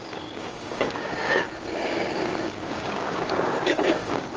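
A few short knocks and scrapes from a 4-into-1 exhaust section being worked into place under a motorcycle against the engine sump, with a cluster of knocks near the end.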